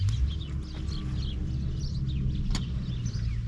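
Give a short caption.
Outdoor ambience of small birds chirping again and again over a low steady rumble.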